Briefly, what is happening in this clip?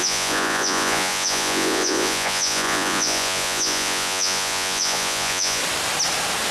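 A small bird calling.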